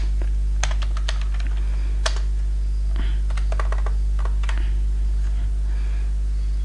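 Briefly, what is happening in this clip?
Computer keyboard typing.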